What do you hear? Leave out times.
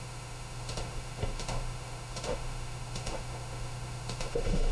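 Computer mouse and keyboard clicks, scattered and irregular.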